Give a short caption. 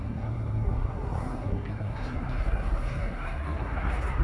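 A car passing on a road.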